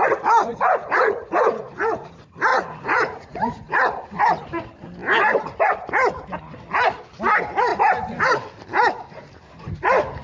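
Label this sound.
dog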